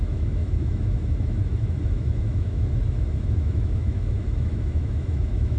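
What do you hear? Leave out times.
Steady low rumble of a car driving on a gravel dirt road, heard from inside the car: tyre and road noise mixed with the engine.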